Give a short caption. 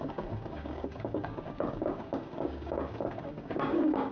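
Wire whisk stirring a thick batter in a metal mixing bowl, a fast irregular run of scraping, clicking strokes against the bowl.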